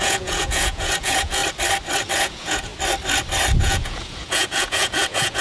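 Small hand saw cutting a notch into a wooden pole in quick, even back-and-forth strokes, about four or five a second, with a brief pause around three and a half seconds in.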